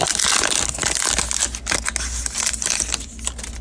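Foil trading-card pack wrapper being torn open and crinkled by hand, a quick run of crackling rustles that fades after about two and a half seconds.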